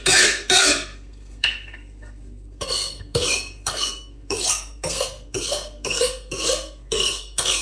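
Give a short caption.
A kitchen knife being sharpened.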